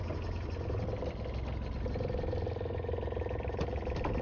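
Fishing boat's engine running steadily, a low drone with a humming tone. A couple of sharp clicks come about three seconds in.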